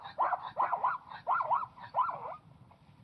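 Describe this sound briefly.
Zebra barking.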